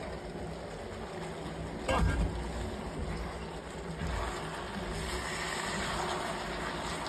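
Stir-fry sizzling in a covered frying pan on a gas-canister camp stove; about two seconds in the metal lid is lifted off with a sharp clank. The sizzling grows louder through the second half as the open pan steams.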